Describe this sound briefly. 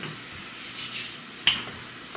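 Scattered soft knocks and rustles of hands working pie dough on a floured wooden cutting board and a wooden rolling pin being picked up and set rolling on it, over a steady faint hiss.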